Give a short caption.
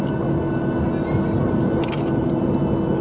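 Boeing 737-900 cabin noise while taxiing: the CFM56-7B jet engines at taxi power, heard inside over the wing as a steady drone with several fixed hums and a thin whine.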